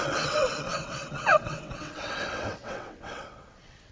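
A man's breathy, wheezing laughter: gasping breaths with a couple of short gliding vocal squeaks, the loudest about one and a half seconds in, dying away about three and a half seconds in.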